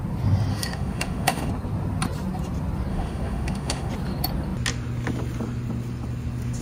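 Light, scattered metal clicks and taps as an oil filter cover is fitted to a scooter engine case and its small bolts are started by hand with a socket. A low steady hum comes in about four and a half seconds in.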